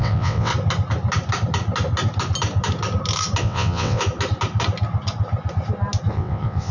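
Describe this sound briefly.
Hand socket ratchet clicking rapidly and evenly as the bolts of a Honda Beat FI scooter's CVT cover are undone.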